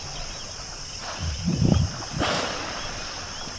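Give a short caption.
Common hippos (Hippopotamus amphibius) of a pod calling now and then: a handful of short grunts and honks.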